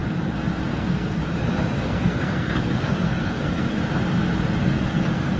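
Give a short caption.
JCB 3DX backhoe loaders' diesel engines running steadily under load while the bucket works at a concrete culvert slab, with sharp clanks of concrete and rubble.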